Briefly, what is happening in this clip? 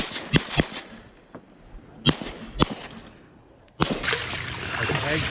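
Shotguns firing a volley of five shots: three in quick succession.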